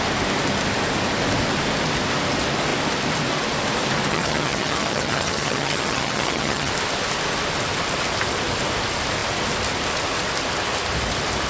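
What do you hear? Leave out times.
Steady rain falling on hard surfaces, an even hiss that holds without breaks.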